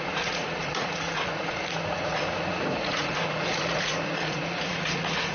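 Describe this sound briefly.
Wet hands pinching off portions of raw chicken mince and setting them on a plate.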